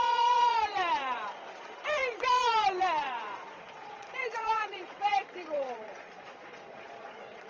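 A football commentator's long, held goal shout that falls in pitch about half a second in, followed by several shorter excited shouts as he calls the goal.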